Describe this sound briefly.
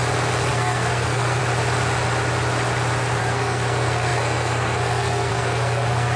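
Case IH 1660 Axial-Flow combine harvesting corn with its corn head: a steady, unchanging diesel engine drone with a constant hum of threshing machinery over it.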